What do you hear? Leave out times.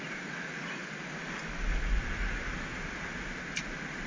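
Steady rush of river water flowing past the bank.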